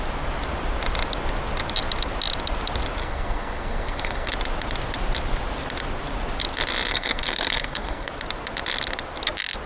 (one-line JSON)
{"title": "Vilnius, Lithuania, communal gardens - Creaking Tree", "date": "2021-10-06 15:58:00", "description": "A beautiful sunny autumn day, close to Vilnius. Little forest close to the field. I went mushroom picking, but found only this creaking tree.\nI have used a Zoom H5 recorder with stereo microphone and one piezo microphone.", "latitude": "54.83", "longitude": "25.32", "altitude": "151", "timezone": "Europe/Vilnius"}